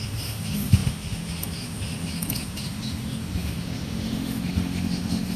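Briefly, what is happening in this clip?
Outdoor rural ambience: a steady high-pitched insect drone.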